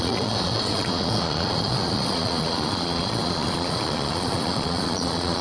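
A steady, high-pitched insect chorus that holds unchanged throughout, over a soft outdoor background hiss.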